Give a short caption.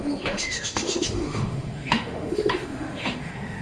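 Racing pigeons cooing, with a few scattered knocks.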